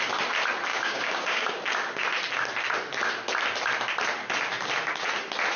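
Audience applauding: dense, steady clapping from a seated crowd.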